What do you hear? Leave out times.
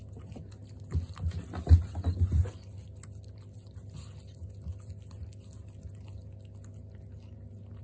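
Two kittens lapping milk from a shallow dish.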